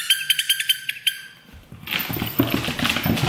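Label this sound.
dog claws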